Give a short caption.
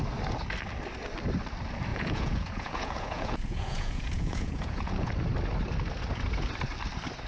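Mountain bike descending a bike-park trail: wind rushing over the microphone, tyres on dirt and the bike rattling over bumps.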